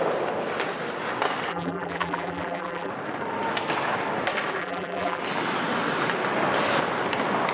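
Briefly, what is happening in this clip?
Ice hockey skates scraping and carving on the rink, with scattered sharp clacks of sticks and puck.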